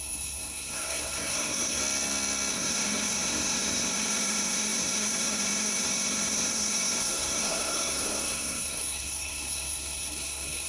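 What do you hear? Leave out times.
CNC milling machine running a conrod profile program: a steady spindle and motor whine with several steady tones.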